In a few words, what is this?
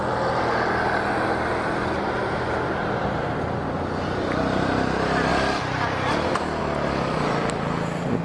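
vehicle engine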